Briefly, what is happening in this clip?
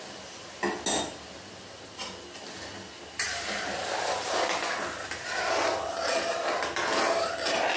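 Long-handled metal spatula stirring semolina halwa in a metal kadhai on full flame, just after the hot sugar water has gone in.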